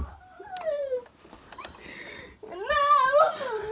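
Two drawn-out, meow-like cries. The first falls in pitch about half a second in; the second, louder and wavering, starts a little before three seconds in and falls away at the end.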